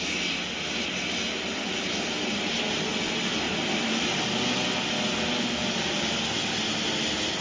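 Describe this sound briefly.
Twin turboprop engines of a small commuter plane, a Let L-410, running on the ground with a steady high whine over the propeller noise.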